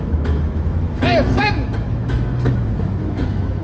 Rosenthaler Platz, Kiosk - crazy singer, by deddy has gone
04.03.2009 19:00
by deddy has gone, no longer johnny cash at this place, now here's a construction site. a crazy guy is singing weird things.
Berlin, Deutschland, 4 March 2009, 19:00